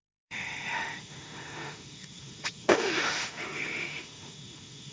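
The sound cuts out completely for about half a second at the start. After that there is a faint night-forest background, a click, and a person's short breathy exhale close to the microphone about three seconds in.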